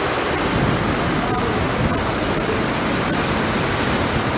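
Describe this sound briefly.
Heavy rain pouring down in a wind-driven downpour, a dense steady hiss, heard from under a metal-roofed shed.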